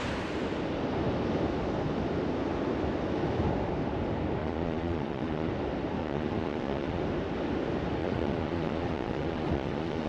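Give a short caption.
Ocean surf breaking and washing up a sandy beach, a steady rush, with wind on the microphone.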